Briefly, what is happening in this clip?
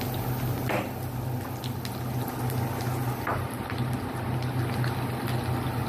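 Chopped onion and garlic sizzling in hot oil in a wok alongside fried pork pieces, steady throughout. A steady low hum runs underneath, and a few sharp clicks of a spatula against the pan stand out.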